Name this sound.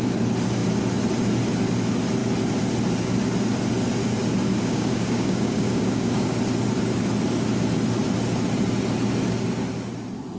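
aircraft engine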